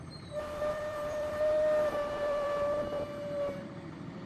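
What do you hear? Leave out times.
1999 NovaBus RTS transit bus's Cummins ISC diesel engine running, heard on board.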